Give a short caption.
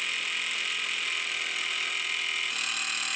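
Mamod ME1 model marine steam engine running fast and unloaded, its propeller spinning in the air: a steady rapid exhaust chatter and hiss from the oscillating cylinder.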